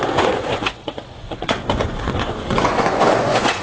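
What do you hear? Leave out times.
Skateboard wheels rolling over concrete.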